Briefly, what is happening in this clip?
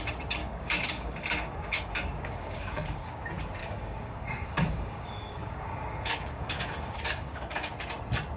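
Irregular light clicks and knocks of metal parts being handled as the leg tubes of an iOptron Tri-Pier telescope pier are worked into its hub and its clamp knobs turned. The clicks come in loose clusters throughout, over a low steady rumble.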